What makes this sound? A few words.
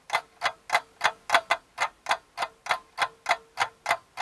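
clock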